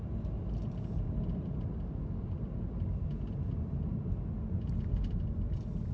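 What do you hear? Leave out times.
Car's engine and road noise heard from inside the cabin.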